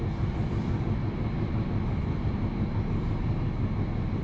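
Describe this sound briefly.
MARTA rapid-transit railcar running at speed, heard from inside the car: a steady, loud low rumble of wheels on rail.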